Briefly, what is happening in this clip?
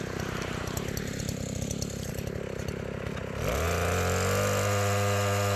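Gas-powered skateboard's small engine running at a steady high pitch under throttle.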